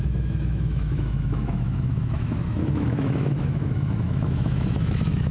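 Motorcycle engine running loud and steady under way, cutting off abruptly near the end.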